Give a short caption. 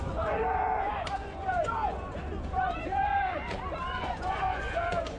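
Many voices shouting and yelling over an armoured melee fight, with a few sharp clanks of steel weapons striking plate armour.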